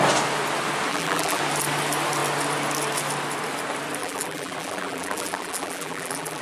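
Steady low hum and hiss of a Bombardier rubber-tyred metro train standing at the platform, with a short thump near the start and scattered faint high ticks.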